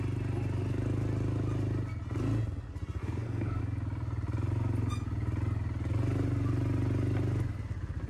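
ATV (quad bike) engine running at steady revs. It drops back twice, briefly about two and a half seconds in and again near the end, to a slower, pulsing idle before picking up.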